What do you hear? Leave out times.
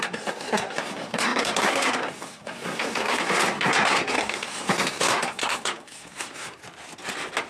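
Dry wood crackling and snapping in a dense, irregular run of sharp pops.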